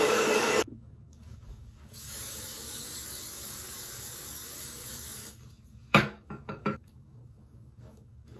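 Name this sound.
hair dryer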